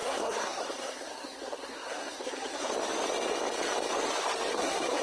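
Motorcycle engine running on the move, with road noise and a thin, steady high tone above it.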